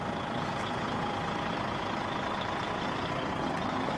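Diesel engine of a DAF CF crane truck running steadily while the truck creeps slowly past.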